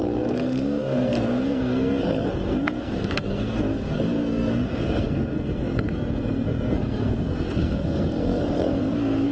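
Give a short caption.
Dirt bike engine heard from on board while riding, its pitch rising and falling over and over as the throttle opens and closes.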